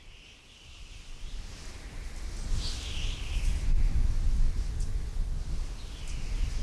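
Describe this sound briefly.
Outdoor winter ambience: a steady low wind rumble.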